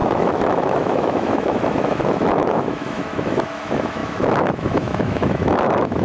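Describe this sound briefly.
CAT 320D hydraulic excavator's six-cylinder diesel engine and hydraulics working as it digs and swings loads of wet soil.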